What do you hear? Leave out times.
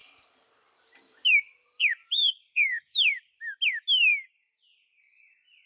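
Green-winged saltator (trinca-ferro) singing: two loud runs of about eight clear, down-slurred whistled notes.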